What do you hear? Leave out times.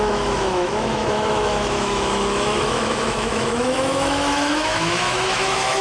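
Drag-racing car engine at high revs, accelerating hard.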